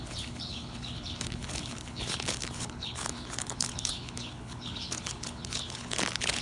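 Thin plastic parts bag crinkling and rustling as it is handled, in irregular crackles.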